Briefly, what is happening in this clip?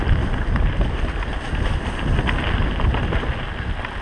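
Wind noise on the microphone and tyre rumble of a mountain bike descending a dirt singletrack, surging and easing with speed. Scattered sharp clicks and knocks come from the bike rattling over rocks and roots.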